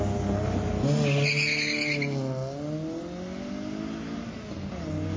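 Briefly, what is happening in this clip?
Car engine held at high revs.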